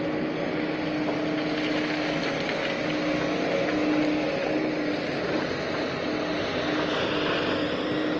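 JCB tracked excavator's diesel engine running steadily under load as the machine digs, swings and lifts its bucket.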